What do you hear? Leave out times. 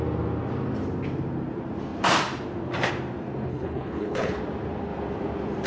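Workshop sounds.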